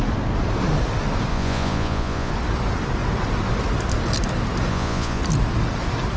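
Steady rush of ocean surf breaking at the foot of a sea cliff, mixed with wind on the microphone, with a few faint clicks around the middle.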